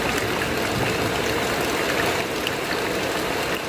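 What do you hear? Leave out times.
Heavy rain drumming steadily on a corrugated metal roof, a dense even patter with no thunder.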